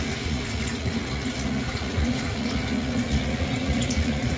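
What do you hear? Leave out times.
Steady rush of running water from an open hot-water tap, with a low steady hum underneath, while the gas combi boiler is lit on hot-water demand.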